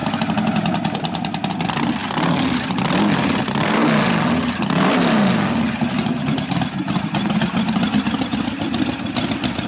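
Feuling W3 motorcycle's three-cylinder W engine running. It is blipped about three times around the middle, its pitch rising and falling with each blip, then it settles back to a steady idle.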